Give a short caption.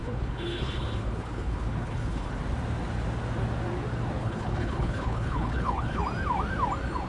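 Emergency vehicle siren in a fast yelp.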